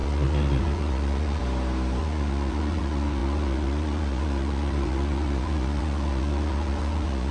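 Steady electrical hum over an even background hiss.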